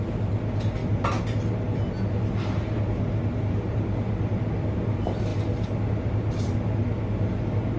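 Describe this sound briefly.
A steady low machine hum.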